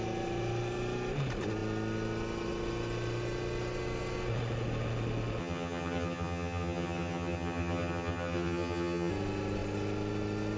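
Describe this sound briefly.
Kawasaki Z900RS inline-four engine on its stock exhaust, heard from the rider's seat, pulling up through the gears with the revs rising and dropping back at each upshift.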